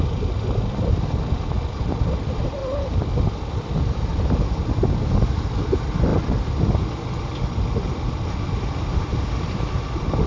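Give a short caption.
Wind buffeting the microphone over the low rumble of a vehicle travelling along a highway.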